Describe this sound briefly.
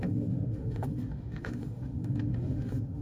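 Bare hands pressing and spreading moist potting compost in a plastic pot: a soft crumbly rustle with a few scattered light ticks, over a steady low background rumble.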